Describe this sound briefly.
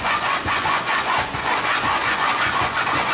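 Cotton swab scrubbing quickly back and forth over acrylic paint on canvas: a dry, scratchy rubbing made of many short strokes.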